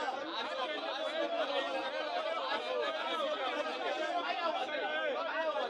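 Speech only: a man talking without pause, with other voices overlapping his.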